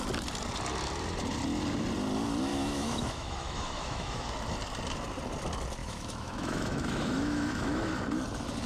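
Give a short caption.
Off-road dirt bike engine heard close up from onboard, revving up and down over and over with the throttle while riding, over a steady low rumble.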